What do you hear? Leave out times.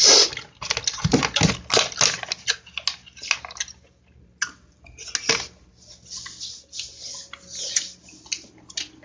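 Close-up chewing and mouth sounds of someone eating rice by hand, with scattered small clicks and crackles.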